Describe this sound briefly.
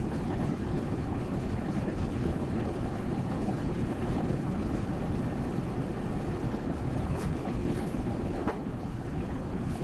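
Steady cabin noise of an Airbus A380 in cruise: a constant low rush of airflow and engine hum.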